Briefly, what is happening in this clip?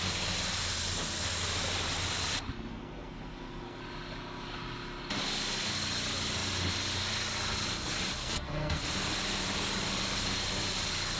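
Pressure washer lance jetting water onto block paving: a steady spray hiss over the low hum of the machine's engine.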